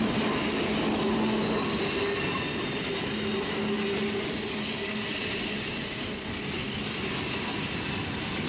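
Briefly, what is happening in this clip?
Freight cars of a long Norfolk Southern train rolling past on curved track.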